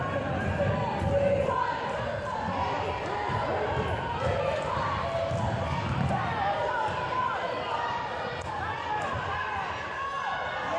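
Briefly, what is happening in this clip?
Sounds of a youth basketball game in a gymnasium: a basketball bouncing on the hardwood court under many overlapping voices of players, coaches and spectators calling out.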